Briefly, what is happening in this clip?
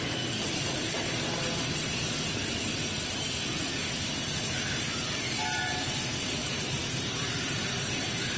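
Steady hiss of outdoor background noise, with a few faint short chirps now and then.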